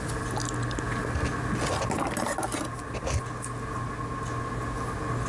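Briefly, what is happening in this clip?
Small metallic clicks and clinks from hands working at a sewing machine's needle and presser foot while threading it, and from handling a pair of scissors.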